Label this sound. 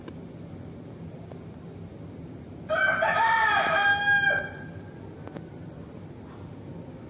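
rooster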